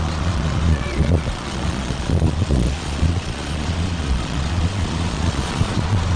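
1949 Chevrolet pickup's engine idling with a steady low rumble, plus a few brief low thumps.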